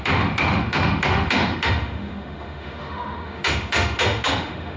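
Hammer striking an orange PVC sanitary pipe fitting to knock it loose from the pipe it is stuck on. A quick run of about seven blows, roughly three a second, then a pause and four more.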